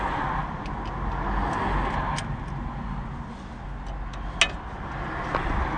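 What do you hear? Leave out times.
Hand socket ratchet clicking as a nut is run onto the bolt through the rear bush of a VW Golf Mk4 lower suspension arm.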